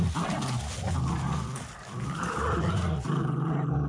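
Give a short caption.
A miniature schnauzer and a larger white dog growling in play as they tug at a toy together: low, rumbling growls in long runs with a few short breaks.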